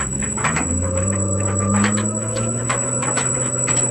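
Three-phase induction motor run from a variable frequency drive, its hum climbing a little in pitch as the speed is turned up with a potentiometer, then holding steady, with a constant high-pitched whine over it.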